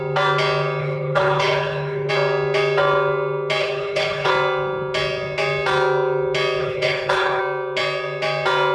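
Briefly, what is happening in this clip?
A church bell in its tower, rung by a rope pulled on its clapper, struck over and over in a quick, steady rhythm. Each stroke rings on into the next, so the tone hums on unbroken beneath the strikes.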